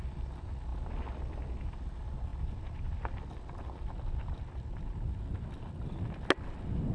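Mountain bike rolling downhill over a gravel and dirt track: a steady low rumble of wind on the microphone and tyre noise, with small rattles and clicks from the bike. One sharp clack about six and a half seconds in.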